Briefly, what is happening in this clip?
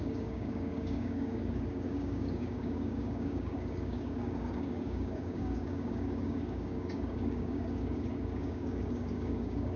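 Aquarium water bubbling and trickling from the tank's air and filter system, over a steady low hum.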